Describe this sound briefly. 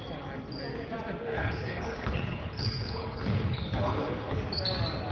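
Indoor basketball game: a basketball bouncing on a hardwood court and sneakers squeaking in short high chirps, with players and spectators calling out, all echoing in a large gym.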